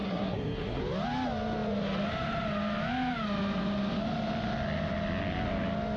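Engine-and-motor noise of a motocross chase: a dirt bike revving with an FPV drone's motors, the pitch climbing and dropping several times as the throttle changes.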